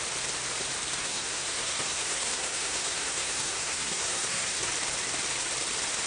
Alnwick, UK - Waterglass ... water sculpture ...
Alnwick gardens ... Waterglass by William Pye ... the installation produces a membrane of water around 330 degrees of a circle ..? the effect is like looking through a window ... the slightest breeze causes the effect to shimmer ... walked slowly to the centre ... lavalier mics clipped to baseball cap ...